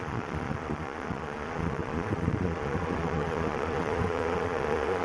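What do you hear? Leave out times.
Train passing close by: an electric locomotive hauling a string of electric multiple-unit cars.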